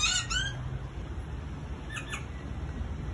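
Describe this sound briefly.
Australian king parrots calling.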